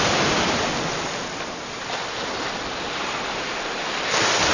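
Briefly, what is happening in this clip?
Sea waves breaking and washing against a rock breakwater.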